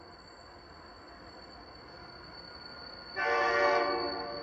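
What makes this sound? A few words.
train horn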